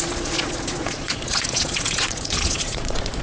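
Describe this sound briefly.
Pot of water boiling on a gas stove, a steady bubbling hiss.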